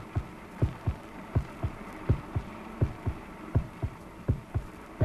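Heartbeat thumping steadily at about 80 beats a minute, each beat a strong thump followed closely by a weaker one (lub-dub).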